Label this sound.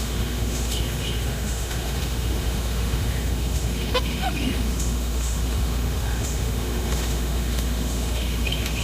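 animal chirps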